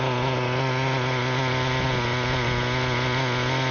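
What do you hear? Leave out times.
Traxxas T-Maxx nitro RC truck's small two-stroke glow engine idling steadily and loudly at a high, even pitch while the truck sits still.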